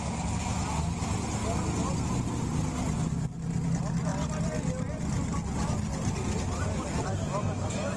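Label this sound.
truck engine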